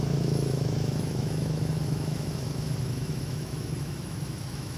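A steady low engine rumble running without a break.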